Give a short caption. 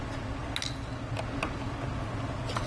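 Light, irregular clicks and taps of a Samsung Galaxy S3's plastic casing and parts being handled by fingers.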